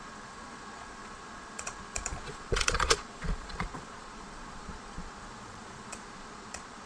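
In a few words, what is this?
computer keyboard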